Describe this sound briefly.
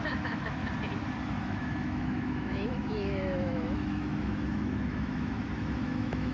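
Engine of a large farm machine working close by: a steady, loud drone with a low hum throughout.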